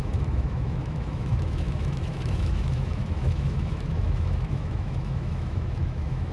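Steady low rumble of a car driving, heard from inside the cabin, with tyre noise on wet pavement.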